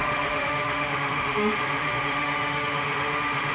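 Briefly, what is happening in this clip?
Toy ball pitching machine's electric motor running steadily with an even hum, spun up and waiting for a ball to be loaded.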